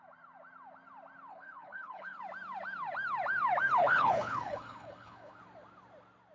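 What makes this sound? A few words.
siren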